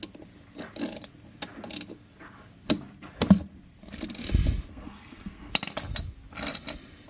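Ratchet wrench clicking in short, irregular strokes, with knocks of metal tools, as a drain plug on a tractor's front differential is worked loose.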